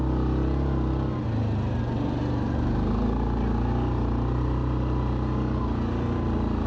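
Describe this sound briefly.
2019 Yamaha Kodiak 700 ATV's single-cylinder engine running under load while riding a dirt trail. Its pitch rises and falls with the throttle, and it dips briefly a few times as the rider lets off.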